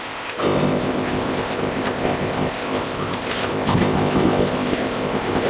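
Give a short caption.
Sea waves washing against rocks, with wind buffeting the microphone.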